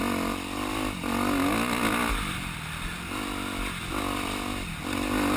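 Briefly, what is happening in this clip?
Dirt bike engine revving up and falling back over and over as it is ridden off-road, with a few sharp knocks and some clatter along the way.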